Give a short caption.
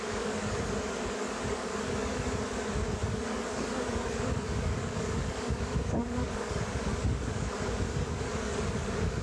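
Honeybee swarm buzzing steadily as it moves into a wooden box, with many bees fanning their wings at the entrance to call in the rest of the swarm.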